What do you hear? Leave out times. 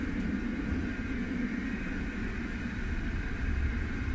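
Cabin sound of a 1963 Düwag GT6 tram under way.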